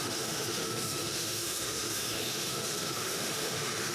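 Propane torch flame burning steadily, a loud even rushing noise that comes in suddenly at the start. It is preheating a copper boiler backplate for silver soldering.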